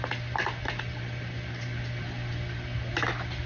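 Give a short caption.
A metal spoon clicking and scraping against a plastic food container as oatmeal is scooped out: scattered sharp clicks, some in quick clusters, over a steady low hum.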